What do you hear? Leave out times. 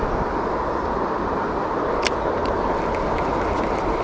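Steady noise of river water flowing.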